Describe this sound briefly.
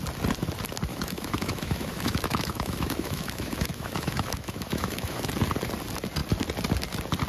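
Hail and rain pattering on the ground: a dense, steady run of small sharp taps.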